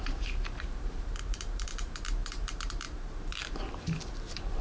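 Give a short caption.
Small clicks and scratchy taps of hands working with a hot glue gun and satin ribbon leaves on a felt-backed hair clip.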